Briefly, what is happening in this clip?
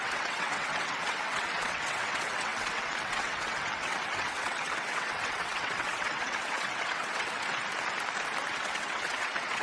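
Sustained applause from many people clapping, dense and steady.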